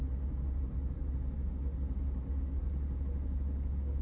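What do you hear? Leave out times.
Car driving on a road: a steady, low rumble of engine and tyre noise that holds even throughout.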